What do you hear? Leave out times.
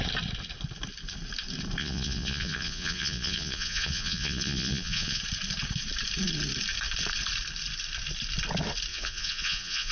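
Muffled underwater sound picked up by a camera in its waterproof housing: water moving against the housing, with a steady faint crackle.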